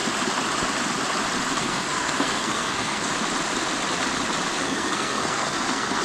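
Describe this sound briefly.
Small mountain stream cascading over mossy rocks in little waterfalls.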